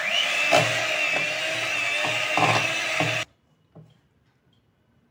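Electric hand mixer whipping fresh cream in a steel bowl, its motor running at a steady pitch for about three and a half seconds, then switched off abruptly.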